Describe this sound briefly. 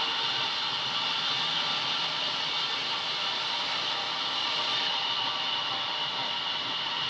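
Sawmill band saw running and cutting a rain tree plank: a loud, steady whine and rasp of the blade in the wood.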